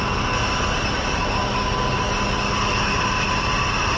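Truck-mounted crane's engine and hydraulics running steadily under load, with a constant high whine over a low rumble, while it lifts and swings away a large cut section of pine.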